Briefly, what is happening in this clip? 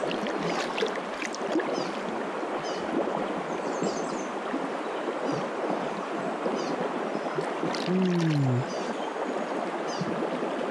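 Steady rush of stream water.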